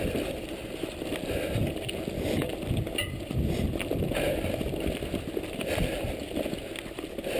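Mountain bike riding over a rough dirt forest trail: tyres rolling over dirt and roots with a low rumble, and frequent sharp knocks and rattles from the bike over bumps.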